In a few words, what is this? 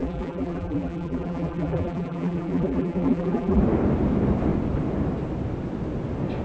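ambient rumble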